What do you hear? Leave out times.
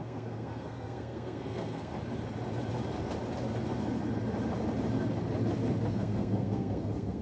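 Rear cars of a freight train rolling slowly past on the rails, with a hi-rail pickup truck running along the track behind them.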